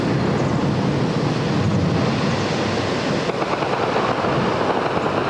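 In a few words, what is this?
bridge collapse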